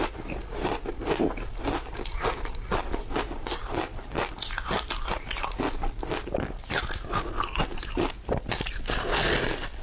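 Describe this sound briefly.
Close-miked biting and chewing of a block of frozen shaved ice layered with matcha and milk powder, a dense run of sharp, icy crunches with a few short pauses.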